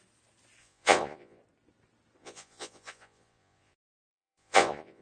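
Homemade wax-and-gunpowder firework going off: two sharp, loud bangs about three and a half seconds apart, with a few smaller pops between them.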